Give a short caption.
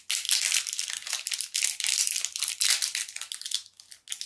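Small candy wrapper crinkling and tearing as it is picked open by hand: a fast, irregular crackle of sharp little clicks.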